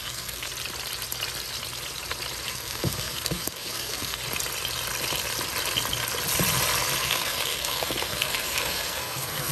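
Hot oil sizzling steadily around sliced onions frying in a stainless steel pot, with a few light knocks. The sizzle grows louder past the middle as diced tomatoes are scraped off a cutting board into the hot oil.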